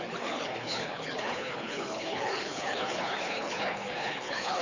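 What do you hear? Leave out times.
Several people talking over one another in a large hall: a steady murmur of overlapping conversation.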